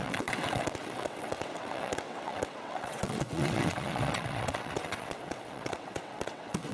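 Fireworks display: aerial shells bursting in a rapid, irregular string of sharp bangs and cracks, several a second, over a low rumble that swells at the start and again about three seconds in.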